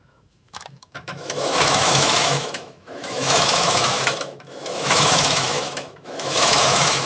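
Silver Reed punchcard knitting machine carriage pushed across the metal needle bed four times, back and forth, each pass a loud rasping clatter of the needles lasting about a second and a half, with brief pauses at each turn.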